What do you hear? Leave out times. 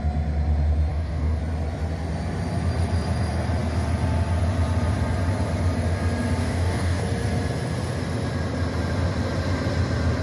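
Long CN freight train rolling past: a loud, steady rumble of wheels on rail.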